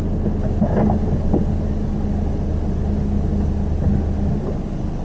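Steady engine hum of a Daihatsu Ayla's 1.0-litre three-cylinder engine heard from inside the car's cabin as it drives slowly. A few faint clicks or knocks sound about half a second in.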